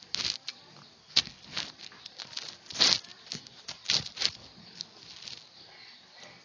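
Irregular rustles, scrapes and light knocks very close to the microphone, about a dozen short ones, loudest around the middle: handling noise from hands moving near the phone while eating with the fingers.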